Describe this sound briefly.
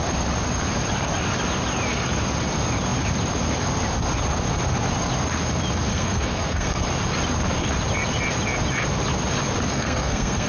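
Insects trilling in a steady, continuous high-pitched tone over a low rumble.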